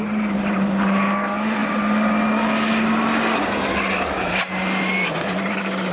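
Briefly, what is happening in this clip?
Škoda Fabia Rally2 rally car running hard on a tarmac stage, its engine holding a steady high note as it comes closer.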